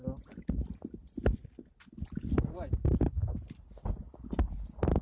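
Irregular splashing and sloshing of shallow water as a hand gropes for fish between rocks, with short dull knocks, under brief excited exclamations.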